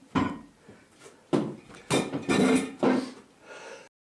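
A series of about five metallic clanks and knocks, the loudest about two and a half seconds in, from home-gym equipment: the cable machine's bar and weight plates being handled and set down.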